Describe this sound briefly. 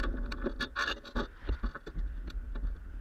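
Wind rushing over a bicycle-mounted camera's microphone, with tyre rumble on pavement and frequent rattling clicks from bumps.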